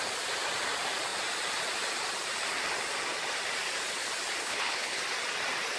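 A pulling tractor running at full throttle down the track, heard from the stands as a steady rushing roar with no clear engine note.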